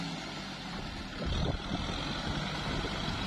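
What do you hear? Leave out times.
Kubota farm tractor's diesel engine working under heavy load, its revs rising and falling, as the tyres churn through deep paddy mud and water.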